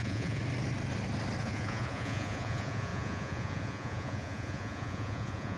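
Engines running with a steady low hum under a rushing noise, slowly growing fainter.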